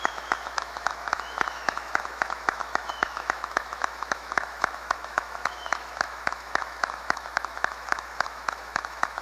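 Audience applauding steadily, a few nearby claps standing out at about four a second, over the low hum of an old cassette recording.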